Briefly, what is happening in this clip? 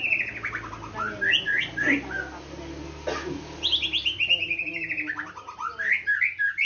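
White-rumped shama (murai batu) singing.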